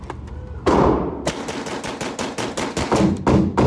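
A suppressed FGC9 9mm carbine firing: one shot about a second in, another half a second later, then a rapid string of shots at about five a second.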